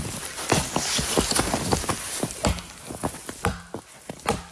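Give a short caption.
Axe chopping into a fallen tree trunk.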